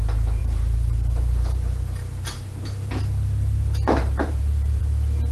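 Steel dimple dies being squeezed together in a small bench vise and handled to dimple a small aluminium part: scattered metal clicks and taps, the loudest a sharp click a little over three and a half seconds in with a second just after, over a steady low hum.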